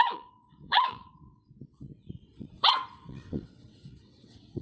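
Saint Bernard puppy barking three times, sharp yappy barks, the third after a pause of about two seconds.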